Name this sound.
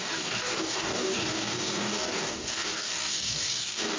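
water splashing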